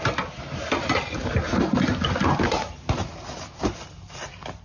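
Dishes and cutlery clattering as they are handled: a quick run of knocks and clicks, busiest in the second and third seconds.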